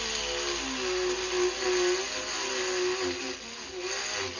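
Angle grinder with a homemade tire-cutting blade running while it cuts into a steel-belted tire; the motor's whine wavers up and down in pitch as the blade bites, over a steady gritty cutting noise.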